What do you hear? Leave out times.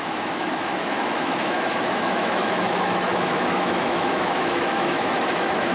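KAI CC 206 diesel-electric locomotive running light past a platform.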